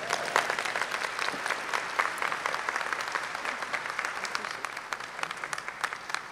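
Audience applauding, heard faintly: a dense patter of hand claps that thins out near the end.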